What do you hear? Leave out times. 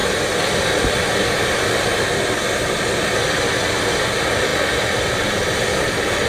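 BRS 3000T titanium canister stove burning on high with a steady hiss, under a lidded aluminium pot of water at a hard rolling boil.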